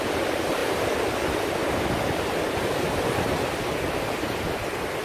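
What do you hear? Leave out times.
Ocean surf: a steady rush of breaking waves and washing foam.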